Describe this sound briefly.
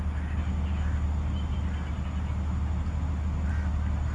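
Steady low rumble of outdoor background noise.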